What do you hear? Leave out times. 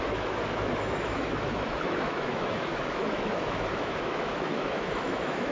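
River water flowing with a steady, even rush.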